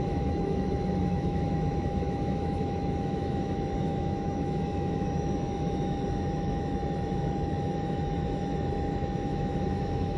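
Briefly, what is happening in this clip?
Ilyushin Il-76's four turbofan engines and airflow heard from inside the aircraft on final approach.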